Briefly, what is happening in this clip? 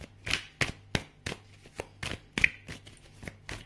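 A deck of tarot cards being shuffled by hand.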